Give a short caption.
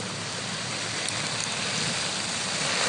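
Wood campfire burning.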